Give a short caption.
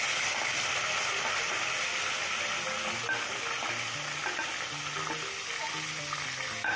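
Yogurt-marinated mutton sizzling loudly as it goes into hot mustard oil in a kadai.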